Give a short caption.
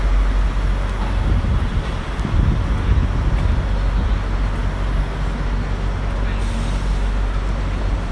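Road traffic with double-decker bus engines running in a steady low rumble, broken by a few short hisses.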